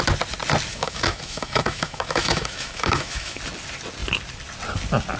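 A cat biting and chewing at a corrugated cardboard scratcher: irregular crunching and tearing clicks, dense for about three seconds, then sparser.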